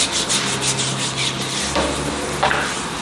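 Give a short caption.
Hands rubbing and kneading oiled skin on a man's upper arm in a massage: faint, soft, closely repeated strokes.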